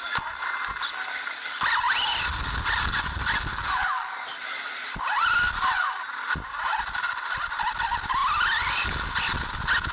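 RC buggy's motor whining, its pitch rising and falling again and again as the car accelerates and slows, heard close up from a camera mounted on the car. Sharp knocks and low rumbling come from the chassis bouncing over the dirt track's bumps and jumps.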